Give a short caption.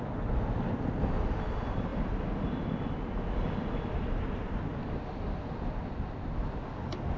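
Steady rumble of riding an electric scooter, with a few short clicks and knocks along the way.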